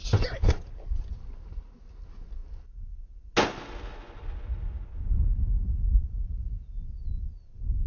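A single handgun shot about three and a half seconds in: a sharp crack with a long echoing tail. It comes after a couple of quick knocks near the start, and a low rumble follows.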